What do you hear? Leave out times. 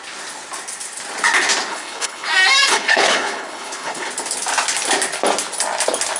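Bicycle being pulled from a cluttered rack: metal clanking and rattling.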